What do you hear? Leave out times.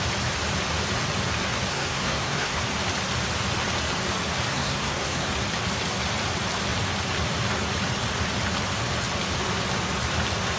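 Hail and rain pelting the pavement, plants and roofs.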